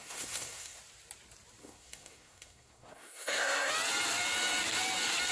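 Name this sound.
pole saw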